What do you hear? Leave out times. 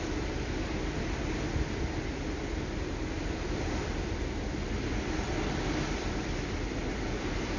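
Wind buffeting the microphone in a steady rush, over a constant low rumble, on the open deck of a car ferry under way.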